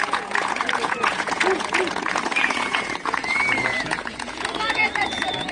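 Scattered clapping from a crowd of children and adults greeting the tournament winners, with voices chattering and a few high calls over it.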